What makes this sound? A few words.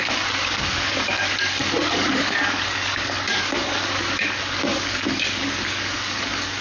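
frying meat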